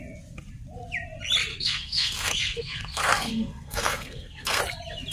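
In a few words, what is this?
bird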